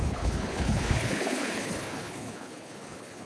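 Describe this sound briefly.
Ocean surf breaking and washing up a sandy beach, swelling and fading with each wave. Now and then, gusts of wind rumble on the microphone.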